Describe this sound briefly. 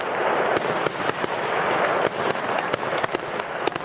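Aerial fireworks show: a dense, unbroken barrage of crackling pops from many bursts at once.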